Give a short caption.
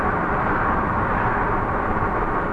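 Steady road and engine noise of a moving car.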